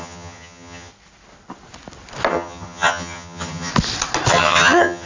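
Scattered knocks and clatter of objects being handled and set down on a tabletop, with a short noisy burst and a brief pitched vocal sound near the end.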